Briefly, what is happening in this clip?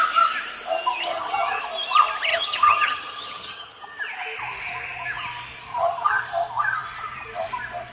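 Outdoor nature soundtrack.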